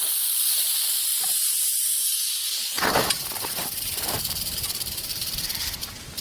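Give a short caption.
Western diamondback rattlesnake shaking its raised rattle in a steady, high buzzing hiss, the defensive warning of a disturbed rattlesnake.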